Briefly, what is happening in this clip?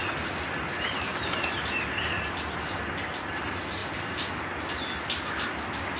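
Distant Norfolk Southern double-stack intermodal freight train rolling across a long bridge: a steady rumble of wheels on rail.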